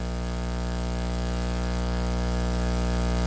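Steady electrical mains hum, a buzzing stack of steady tones that slowly grows louder.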